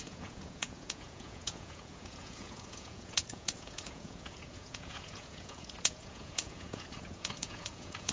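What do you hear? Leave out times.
Wood campfire crackling, with irregular sharp pops and snaps, a few of them louder than the rest.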